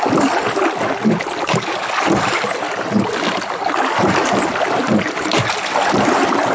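Wooden rowboat being rowed with a pair of oars: a rhythmic stroke from the oars and oarlocks about once a second over the wash of water. The sound cuts off suddenly near the end.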